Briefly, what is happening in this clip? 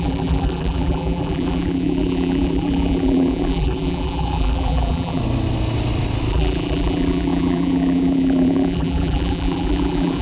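Beta RR 450 enduro bike's four-stroke single-cylinder engine running under way, its pitch rising and falling with throttle and gear changes.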